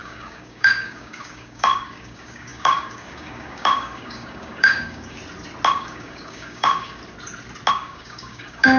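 Metronome clicking steadily at about one beat a second, every fourth click higher, counting in two bars. On the next accented beat, near the end, a single sustained pitched note sounds, around middle C, and rings on.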